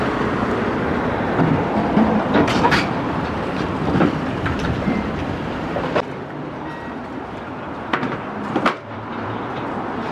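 Sharp clinks and knocks of dishes and cooking utensils, about half a dozen spread through, over a steady background rush of stall noise.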